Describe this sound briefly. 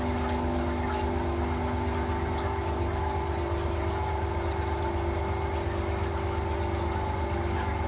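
Seawater flake ice machine running, heard from inside its ice drum: a steady machine hum with several held tones, over water running inside the drum.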